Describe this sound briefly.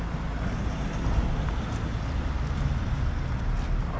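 Road traffic on a wet street.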